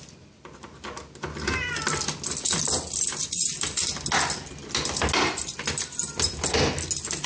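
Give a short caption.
Domestic cat meowing a few times, each meow falling in pitch.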